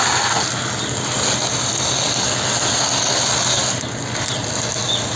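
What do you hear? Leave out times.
Water spraying onto plant leaves and soil, rinsing off storm dust: a steady hissing patter.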